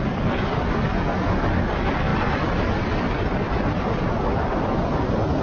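Steady rush of wind across the microphone and road noise from a moving motorcycle, loud and even throughout.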